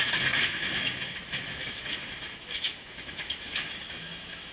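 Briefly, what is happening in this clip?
Ford F-150 pickup with a Fisher half-ton plow passing close by, its steel blade scraping over the snowy pavement with the engine running low underneath.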